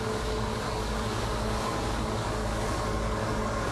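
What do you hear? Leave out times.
Bizon Z056 combine harvester running while harvesting: its six-cylinder diesel engine gives a steady low hum, mixed with the noise of the working threshing and cutting gear.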